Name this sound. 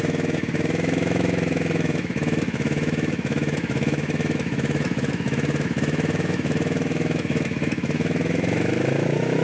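motorcycle engine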